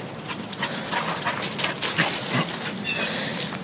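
A dog running, its paws making a quick, irregular patter of rustling footfalls across grass and dry leaves.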